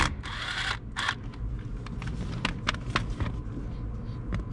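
A cordless power tool runs in two short bursts within the first second, backing out the bolt on the steering shaft's lower joint. After that come scattered light clicks and taps of metal parts being handled.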